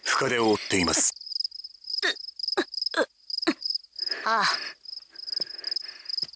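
Crickets chirping in a steady, fast pulsing rhythm, with a few short spoken phrases and exclamations in Japanese over them, about half a second in and again around the middle.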